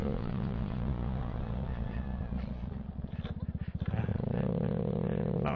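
Yamaha Mio Sporty scooter's small single-cylinder four-stroke engine running while riding. About three seconds in, the throttle eases off and the engine note breaks into separate pulses and dips, then picks up again with a slightly higher note.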